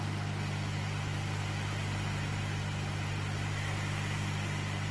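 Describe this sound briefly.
Hot-air rework station blowing a steady stream of air, reflowing solder paste to solder a capacitor onto its pads, over a steady low electrical hum.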